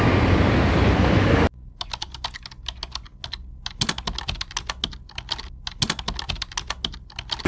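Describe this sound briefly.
Road traffic noise along a busy street.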